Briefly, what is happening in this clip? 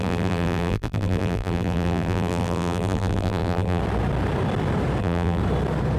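Many motor scooters running together in a convoy, a loud, steady mix of small engines and road noise heard from among the riders.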